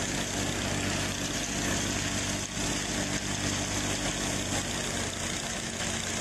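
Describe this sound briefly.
Fiat 480 tractor's three-cylinder diesel engine running steadily under load, driving a thresher through its PTO.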